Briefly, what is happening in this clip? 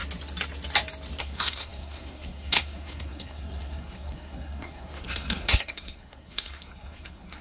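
Twin-shaft shredder running with a steady motor hum, its hook-shaped steel cutters cracking and snapping hard plastic from a yellow plastic toy in rapid, irregular clicks.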